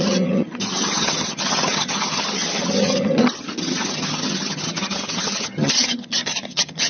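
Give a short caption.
Compressed-air paint spray gun hissing steadily as it sprays paint onto a metal panel, in several long passes with short breaks, a low steady hum sounding during some of them.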